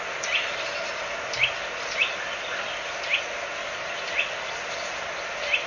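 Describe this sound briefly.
Small birds chirping.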